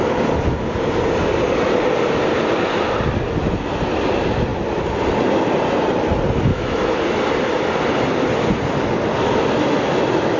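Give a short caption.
Long freight train of tank wagons rolling past close by: a steady rumble and rattle of wheels on rail, with repeated clicks as the wheels cross rail joints.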